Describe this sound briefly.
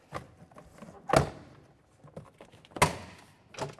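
Plastic retaining clips of a Ford Explorer Sport Trac's interior door panel popping loose as the panel is pried off the metal door with a plastic trim tool: about seven sharp snaps, unevenly spaced, with fainter clicks between.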